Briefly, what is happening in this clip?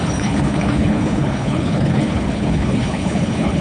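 An engine running steadily, a low drone that holds an even pitch, with the level swelling slightly a few times.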